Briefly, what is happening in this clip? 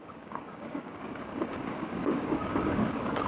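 Baked clay pot pieces being bitten and chewed right at a clip-on microphone: irregular sharp crunches and crackles.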